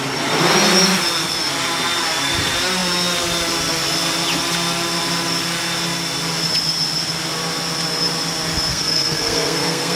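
DJI F550 hexacopter's six E305 brushless motors and propellers humming steadily while it hovers, with a faint high whine over the hum. About half a second in there is a brief, louder rush of noise.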